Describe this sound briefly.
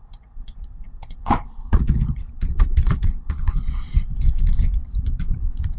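Typing on a laptop keyboard.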